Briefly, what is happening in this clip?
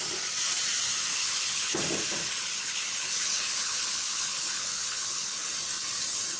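Marinated chicken breast strips sizzling in a non-stick frying pan over low heat, a steady hiss of frying.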